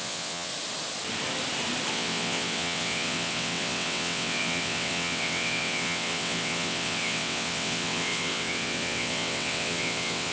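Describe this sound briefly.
Steady rush of a rain-swollen waterfall pouring off a rock cliff.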